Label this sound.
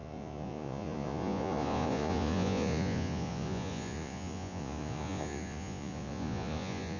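train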